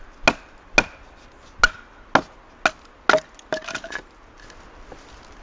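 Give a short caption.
Firewood being split by batoning: a wooden baton striking a knife driven into a log round, in a run of sharp knocks.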